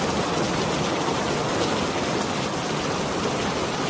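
Steady rain on the soundtrack: an even, unbroken hiss of falling rain.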